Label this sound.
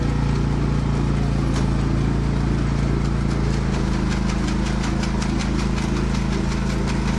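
rice transplanter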